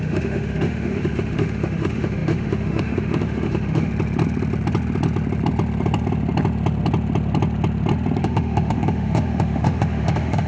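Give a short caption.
ČZ 350 Typ 472.6 motorcycle's two-stroke twin-cylinder engine idling steadily, with a rapid even exhaust pulse.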